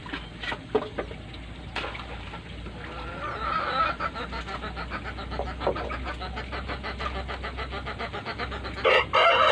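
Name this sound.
rooster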